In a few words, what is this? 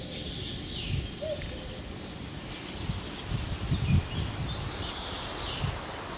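bird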